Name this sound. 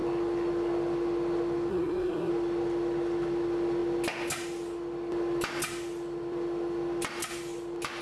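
nail gun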